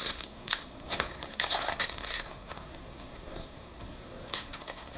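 Thin plastic protective film being peeled off the front of an AIO cooler's pump head: a series of short crackling rustles through the first couple of seconds, and a few more about four and a half seconds in.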